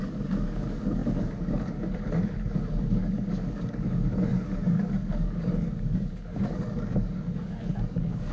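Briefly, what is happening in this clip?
A dog sled running fast over packed snow behind a team of dogs: steady rumbling and scraping of the sled on the snow track.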